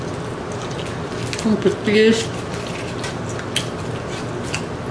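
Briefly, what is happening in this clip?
A person eating fried chicken: scattered small clicks and smacks of chewing and handling the food.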